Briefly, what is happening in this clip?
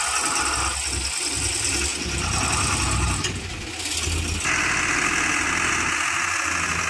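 A mobile crane's diesel engine running and revving up and down under load as it works on recovering an overturned truck.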